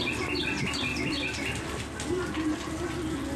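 A bird singing a quick run of repeated high chirps for about two seconds, over steady rain.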